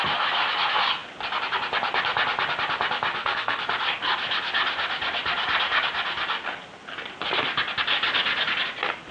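Wet 500-grit sandpaper being rubbed by hand over a molded plastic motorcycle hand guard in rapid short strokes, a steady gritty scratching. It pauses briefly about a second in and again around seven seconds in.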